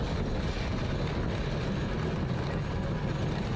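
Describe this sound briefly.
Lightning Rod wooden roller coaster train running along its track: a steady, loud rumble.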